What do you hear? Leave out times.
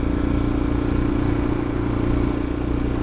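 BMW F700GS motorcycle's parallel-twin engine running steadily under load as the bike pulls uphill on a rough road, the engine note dipping and returning a few times.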